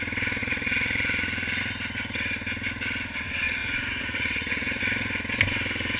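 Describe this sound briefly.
ATV engine running steadily as the quad rides along a dirt trail.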